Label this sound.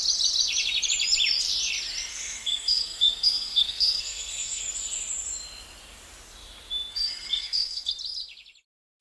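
bird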